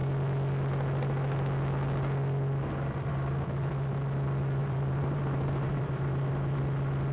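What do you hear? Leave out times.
Small aircraft's engine drone heard from inside the cabin: a loud, steady low hum with no change in pitch.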